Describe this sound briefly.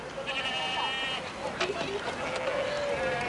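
Sheep and goats bleating in a livestock camp, several separate wavering calls one after another, with scattered light knocks and clatter.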